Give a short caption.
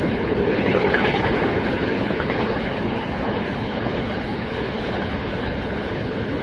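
Express passenger train passing close by at speed.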